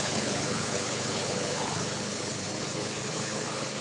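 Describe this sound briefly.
A small engine running steadily with a few pitch dips.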